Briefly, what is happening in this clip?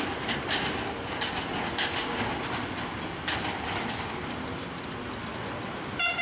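Heavy truck diesel engines running as lorries manoeuvre through a hairpin bend.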